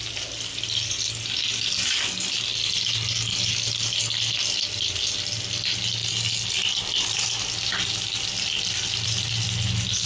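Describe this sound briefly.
Fish sizzling in oil on a flat iron griddle: a steady hiss with scattered small crackles, the fish nearly done frying. A low steady hum runs underneath.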